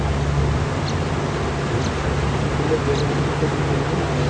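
A tour boat's motor running steadily under way, a low hum, with water rushing along the hull.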